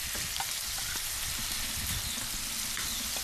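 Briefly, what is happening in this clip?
Vegetables sizzling in a frying pan over a wood fire, a steady hiss with scattered pops.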